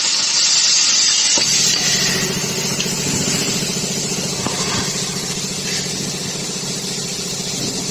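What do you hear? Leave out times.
CNC plasma cutting torch cutting channel steel: a loud, steady hiss of the plasma arc blowing through the metal.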